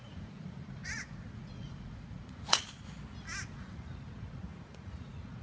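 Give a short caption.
A golf driver striking a ball off the tee.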